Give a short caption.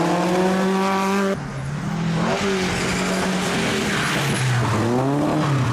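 Rally car engines passing on a stage, in edited cuts.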